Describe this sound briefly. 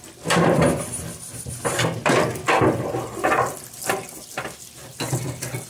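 A metal oil pickup tube being cleaned under a running stream of liquid, with a steady hiss of flow and repeated knocks and clatters as the tube is handled and scrubbed against a hard basin.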